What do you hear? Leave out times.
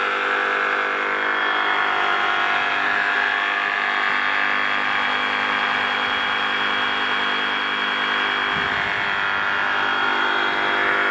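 Flex FX2271 24-volt brushless cordless reciprocating saw running steadily with its front end under water, a steady motor whine over water churning and splashing. The saw is still running normally after nearly an hour and a half in the water.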